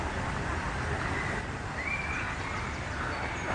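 Outdoor pond-side ambience: a steady low rumble with faint, short high chirps of small birds, and a brief rising call about one and a half seconds in.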